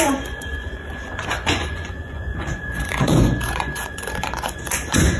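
Double-sided tape being handled and cut: a few short, sharp snips and rustles, the loudest about three seconds in and again near the end.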